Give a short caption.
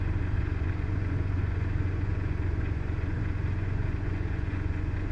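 Robinson R22 helicopter's piston engine and rotors running at a steady drone, heavy in the low end and unchanging throughout.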